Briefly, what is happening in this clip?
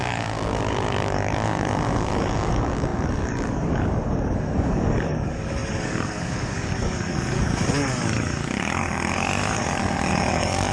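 Kawasaki KX125 two-stroke single-cylinder dirt bike engine revving up and down under way, pitch rising and falling with the throttle.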